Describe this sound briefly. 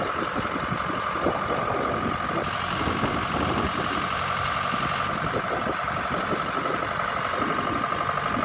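John Deere 6420L tractor's four-cylinder diesel engine running.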